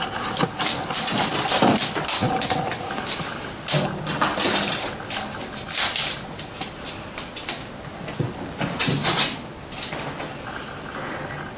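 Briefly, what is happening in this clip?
Baby rabbits moving about their pen, making quick irregular rustles and crackling clicks.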